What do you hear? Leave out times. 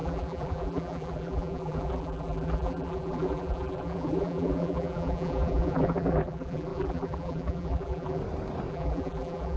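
Small boat's motor running at a steady cruising speed, a steady hum under heavy wind buffeting on the microphone.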